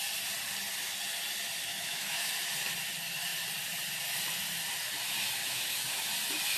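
Wet ground green spice paste dropped into hot tempering oil, sizzling hard: a loud hiss that starts suddenly just after the first scoop goes in and keeps on steadily.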